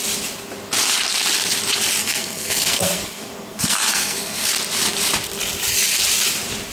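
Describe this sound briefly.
Plastic packaging and bubble wrap crinkling and rustling as they are handled and shifted inside a cardboard box, in several separate bursts.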